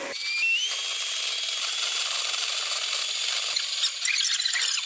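Electric hand mixer switching on about a third of a second in, its motor whine stepping up in pitch as it comes up to speed, then running steadily as its beaters whip egg yolks and sugar in a stainless steel bowl. The sound turns rougher and less even near the end.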